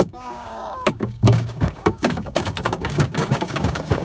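Rapid, irregular knocks and thuds on a small fishing boat's hull and deck, with a short shout about half a second in.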